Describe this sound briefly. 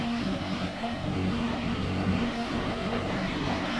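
Chicago Central & Pacific diesel locomotives approaching and passing close by, engines running steadily over rail noise.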